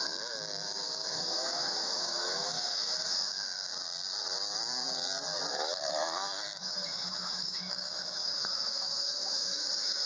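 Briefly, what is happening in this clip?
Several off-road dirt bike engines revving, their pitch rising and falling as the bikes pull away one after another. A steady high-pitched hiss runs throughout.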